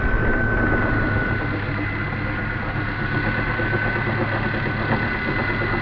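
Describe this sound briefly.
Electric motor and propeller of a radio-controlled model aeroplane, a steady whine that wanders slightly in pitch over rushing noise.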